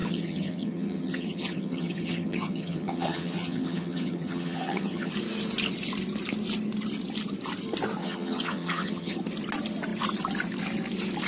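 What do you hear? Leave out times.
Muddy water trickling and dripping, with wet splats and squelches as hands and a steel bowl work through shallow mud, over a steady low hum.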